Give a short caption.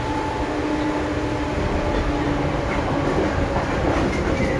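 Seibu 2000 series electric train (set 2083F) running, heard from inside the car above its line breaker.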